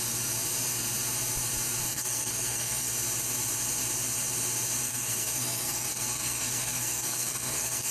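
Hot air rework station blowing a steady hiss over a circuit board while desoldering a chip, with a low hum beneath it; the hiss gets louder near the end.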